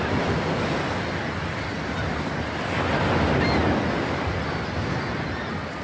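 Ocean surf: waves breaking and washing up a sandy shore in a steady rush that swells a little around the middle and fades out near the end.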